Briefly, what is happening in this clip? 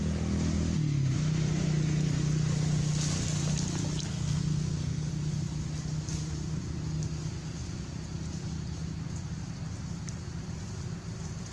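A low engine hum runs steadily underneath.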